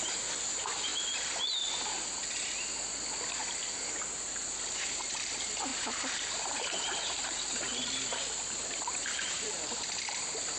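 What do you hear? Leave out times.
Rainforest insects droning steadily in a high pitch, with faint scattered splashes and sloshing of water as a person wades through a shallow stream.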